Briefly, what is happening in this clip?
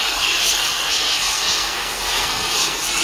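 Gas torch burning with a steady, continuous hiss as its flame is worked over a scrap radiator to melt it out.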